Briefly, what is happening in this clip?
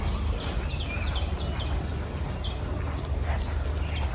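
Small birds chirping.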